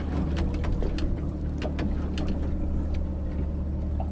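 Boat's outboard motor idling with a steady low hum, with scattered light knocks and clicks over it.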